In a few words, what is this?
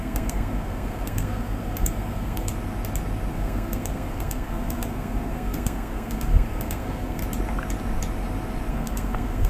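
computer mouse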